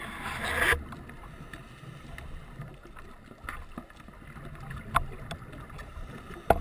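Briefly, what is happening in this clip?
Underwater sound of a scuba diver breathing through a regulator: several rushes of exhaled bubbles.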